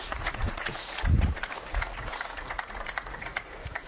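Audience applauding: a dense patter of many hand claps, with a brief low thud about one and a half seconds in.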